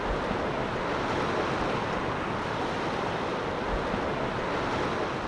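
Steady wash of ocean surf and wind, an even rushing noise with no distinct breaks.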